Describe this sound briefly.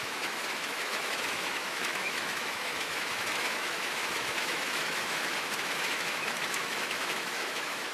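Heavy rain falling steadily on a roof and surrounding trees, a dense even hiss.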